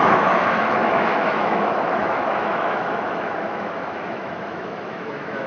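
A steady rushing noise, loudest at the start and slowly fading over the next few seconds.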